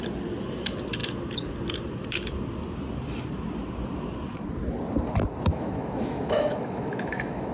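Scattered small clicks and knocks of toy vehicles being handled, with two sharp knocks about five seconds in, over a steady low hum.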